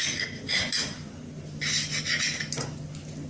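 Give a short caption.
A metal fork scraping and clicking on a ceramic plate while cutting through an egg roll, in short bursts.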